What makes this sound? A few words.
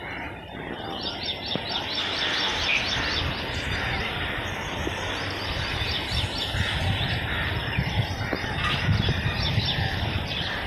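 birds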